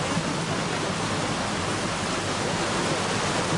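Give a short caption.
Nile River white water rushing through rapids below Murchison Falls.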